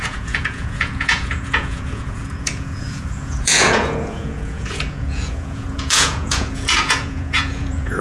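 Small metallic clicks and taps of a quarter-inch nut driver and loose engine parts being handled on a small mower engine, with a louder clatter about three seconds in and a cluster of clicks near the end, over a steady low background hum.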